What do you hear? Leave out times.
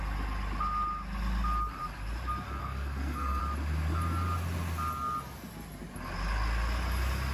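John Deere wheel loader's diesel engine running close by, its low rumble rising and falling.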